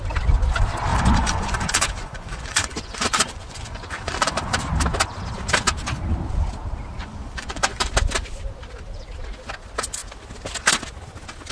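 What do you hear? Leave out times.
Scattered clicks, clinks and knocks of metal frame parts being handled and fitted together by hand as a saw stand's leg frame is assembled, with a few heavier thumps as pieces are set down.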